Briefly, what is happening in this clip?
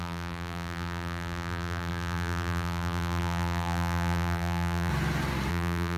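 Engines of a convoy of old military trucks driving past.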